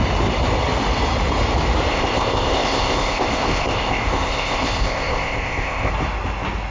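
Wheels of the last Koki container wagons of a freight train rolling past on the rails, with scattered clacks. The train noise fades steadily over the last couple of seconds as it moves away.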